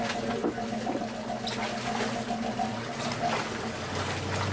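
Steady mechanical hum over a wash of rushing noise, then an engine revving up about three and a half seconds in, its pitch rising and growing louder.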